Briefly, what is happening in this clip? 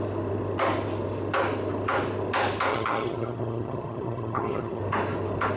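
Chalk knocking and scratching on a blackboard while writing: a run of short, sharp, irregular taps.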